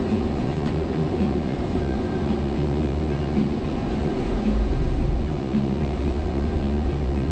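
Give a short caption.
A Jeep's engine and road noise heard from inside the cabin while driving: a steady low rumble.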